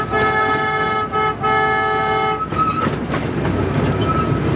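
Horn of a miniature-gauge diesel streamliner locomotive sounding a chord of several tones. The horn breaks twice briefly and cuts off about two and a half seconds in, over the steady running noise of the moving train.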